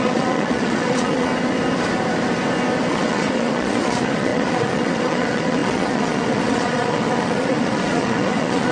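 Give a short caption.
Tractor engine and silage-making machinery running steadily under load, a constant hum with several held tones.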